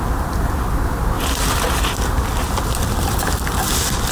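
Rustling of a ghillie suit and brush as the wearer shifts position on rock, starting about one and a half seconds in, over a steady low wind rumble on the microphone.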